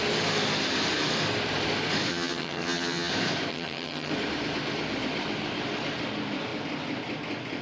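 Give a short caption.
Fuel injection pump test bench spinning the in-line injection pump of an MTZ-80's D-240 diesel at working speed, a steady mechanical running with a strong hiss.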